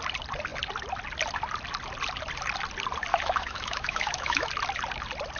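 Fast stream running over rocks: a steady rush of water with many small splashes and gurgles.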